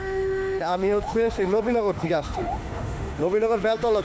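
A road vehicle's horn gives one steady blast that cuts off just under a second in.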